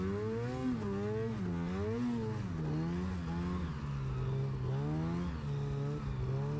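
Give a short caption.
Arctic Cat Catalyst snowmobile's two-stroke engine revving up and down repeatedly as the sled is ridden through deep powder.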